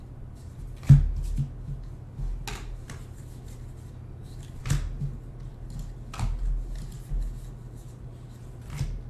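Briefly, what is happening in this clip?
2020 Bowman baseball cards being handled and flipped through by hand. Irregular clicks, taps and slides of card on card and on the table, with a few sharper taps, over a steady low hum.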